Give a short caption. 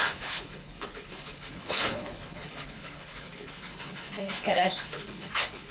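A dog panting.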